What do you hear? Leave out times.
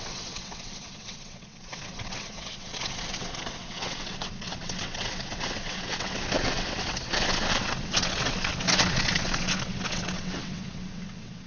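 Crinkling and rustling of a padded bubble mailer being opened and the plastic bag around a laptop AC adapter being handled.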